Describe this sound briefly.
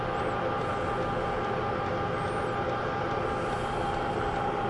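Manual metal lathe running steadily, a constant whining hum.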